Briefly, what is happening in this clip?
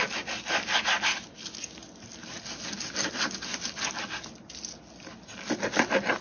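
A large knife sawing back and forth through seared chicken breast, the blade rasping and scraping on the cutting board in runs of quick strokes with a couple of short pauses.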